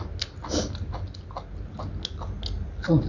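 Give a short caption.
Close-up chewing and crunching of raw beef tripe and fresh lettuce, a steady run of small wet crackles.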